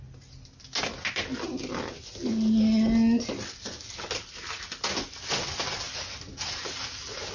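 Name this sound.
plastic wrap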